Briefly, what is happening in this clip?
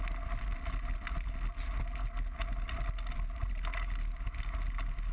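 Wind buffeting the microphone of an action camera riding on a mountain bike as it rolls down a gravel track, with a heavy, steady rumble and constant small rattles and clicks from the tyres and mount on the loose stones.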